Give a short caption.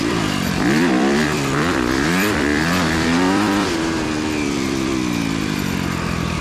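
Yamaha YZ250F single-cylinder four-stroke motocross engine, heard from on board the bike.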